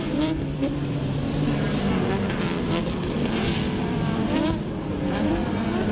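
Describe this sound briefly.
A pack of race cars passing on the track, several engines running at once. Their pitch rises and drops repeatedly as they accelerate and shift gears.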